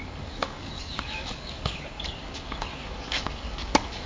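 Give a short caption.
Tennis serve.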